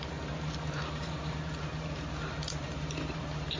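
A person chewing a crunchy salt and vinegar potato chip, with scattered sharp crunches, the clearest about two and a half seconds in. A steady low hum runs underneath.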